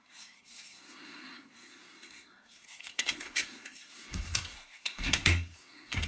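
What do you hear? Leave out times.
White plastic model-kit parts trees being handled, with light clicking and rattling of the plastic.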